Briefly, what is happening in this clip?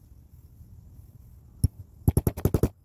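Sharp clicks and taps from leatherworking hand tools, mostly single or paired.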